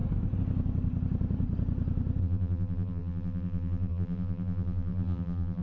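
Yamaha MT-07's parallel-twin engine, fitted with an aftermarket Arashi exhaust, running steadily at low revs, its pitch easing down slightly at first as the bike slows in traffic.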